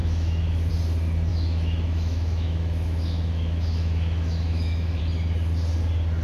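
A steady low machine hum, with short high chirps repeating about every half second over it.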